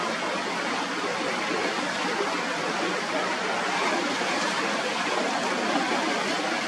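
Steady rushing noise of rough sea and wind, with waves breaking; no boat engine stands out.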